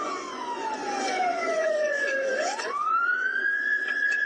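Emergency vehicle siren wailing: its pitch falls slowly for about two and a half seconds, then sweeps quickly back up and holds high, and starts to fall again near the end.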